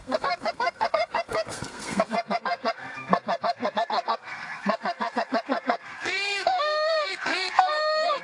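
A flock of geese calling in flight: rapid, overlapping honks, then, from about five and a half seconds in, longer drawn-out calls that rise and fall in pitch.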